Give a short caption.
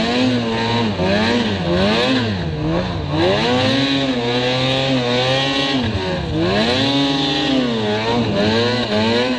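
Snowmobile engine revving up and down over and over as the throttle is worked on a snowy trail.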